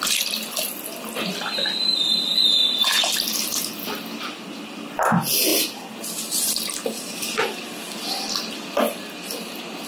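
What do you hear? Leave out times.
Water poured from a measuring cup into an electric pressure cooker's inner pot of rice and vegetables, splashing, with scattered knocks and clinks of the cup and pot.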